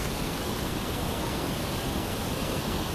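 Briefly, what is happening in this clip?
Pink noise test signal, steady and loud.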